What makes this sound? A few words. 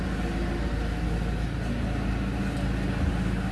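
spray bottle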